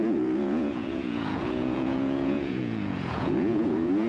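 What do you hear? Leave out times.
2023 motocross bike's engine being ridden hard on a dirt track, heard from on the bike, its pitch climbing and falling back over and over as the throttle is worked through the gears.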